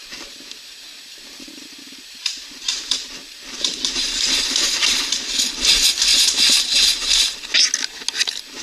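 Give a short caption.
Rustling and crackling of dry leaf litter and clothing or gear close by, in two spells.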